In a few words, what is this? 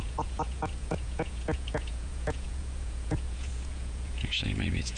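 computer clicks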